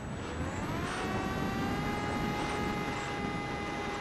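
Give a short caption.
Parkzone Icon A5 RC plane's electric motor and pusher propeller whining, heard from a camera on the plane itself, with wind rushing over the microphone.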